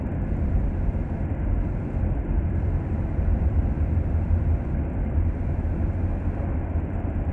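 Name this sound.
bus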